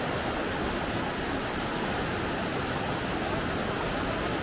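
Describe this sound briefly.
Fast mountain river rushing over rocks: a steady, dense roar of white water.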